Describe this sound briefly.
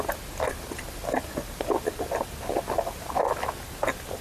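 Close-miked biting and chewing of wide, chewy Chinese starch noodles (bunmoja).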